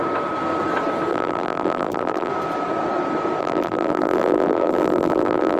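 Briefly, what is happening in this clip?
Scarborough RT train, an ICTS Mark I driven by linear induction motors, running at steady speed. It gives a continuous rumble of wheels on the track with one constant high whine over it.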